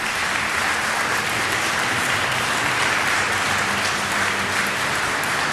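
Audience applauding: many people clapping in a steady, even wash.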